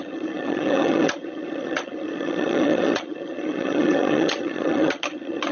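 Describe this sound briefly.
Hand hammer striking a hot-cut chisel to split hot steel bar stock for split-rein tongs.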